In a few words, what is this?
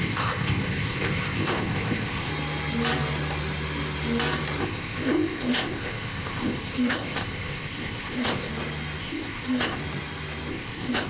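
machine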